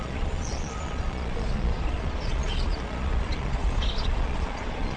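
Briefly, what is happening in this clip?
Birds chirping now and then over steady outdoor background noise with a low rumble.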